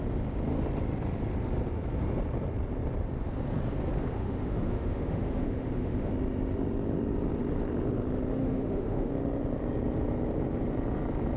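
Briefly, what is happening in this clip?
Indian V-twin motorcycle engine running at road speed through curves, its pitch rising and falling repeatedly with the throttle, over a steady rush of wind noise.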